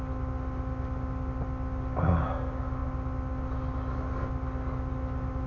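Steady electrical hum, with one short eating sound about two seconds in as a spoonful of ramen noodles and rice is taken from the tray.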